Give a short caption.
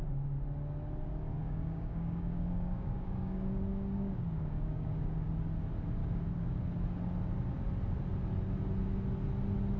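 Peugeot 508 HYbrid's 1.6-litre turbo four-cylinder petrol engine heard from inside the cabin under kickdown acceleration. Its pitch climbs and drops back at each upshift of the 8-speed automatic.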